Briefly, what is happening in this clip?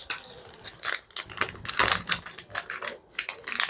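Hands rummaging among small plastic items.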